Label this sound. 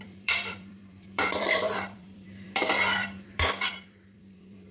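spoon on pan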